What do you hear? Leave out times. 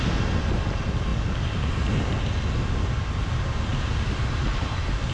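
A car driving on a wet road in the rain: a steady low rumble of road and engine noise under a hiss of tyres on water.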